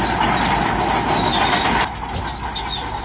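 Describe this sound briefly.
Crawler bulldozer working, a dense clatter of many short clanks from its steel tracks and the rock it moves.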